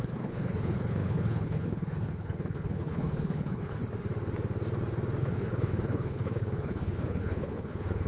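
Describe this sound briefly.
Small motorcycle engine running while riding along, its note shifting up and down with the throttle.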